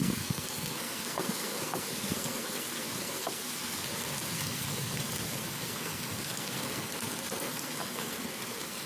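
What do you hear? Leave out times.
Steady rain falling during a thunderstorm, with scattered drip ticks.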